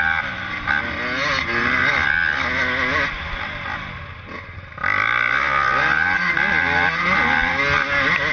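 Yamaha YZ125 single-cylinder two-stroke dirt-bike engine being ridden hard, its revs rising and falling with the throttle. The engine eases off about three and a half seconds in, then comes back on the throttle louder about a second and a half later.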